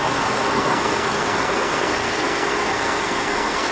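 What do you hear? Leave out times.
Steady road and engine noise of a moving car, heard from inside the vehicle.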